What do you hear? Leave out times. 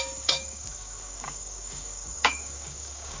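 Metal spatula scraping and knocking against a metal wok as stir-fried noodles are tipped out onto a plate, the hot pan still sizzling.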